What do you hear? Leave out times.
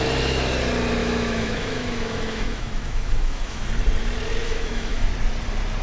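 Jeep Wrangler JL crawling over rock, its engine running at low revs under the rumble of the tyres.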